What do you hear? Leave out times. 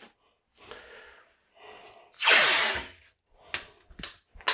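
Green painter's tape being pulled off the roll in ripping strips and pressed down by hand onto a cabinet face frame, with rustling and small clicks in between.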